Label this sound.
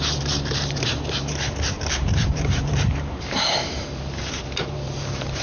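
spray bottle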